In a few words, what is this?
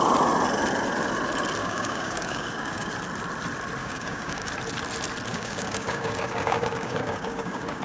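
model steam locomotive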